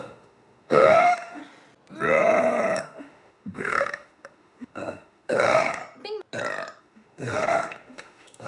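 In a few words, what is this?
burp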